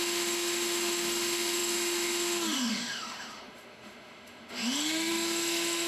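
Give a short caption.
Electric pressure washer driving a foam cannon.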